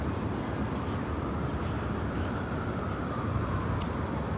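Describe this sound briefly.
Steady city street traffic noise.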